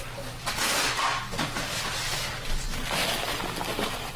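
Plastic food container handled and its lid wiped by hand: two spells of scuffing and rustling, about a second in and again about three seconds in.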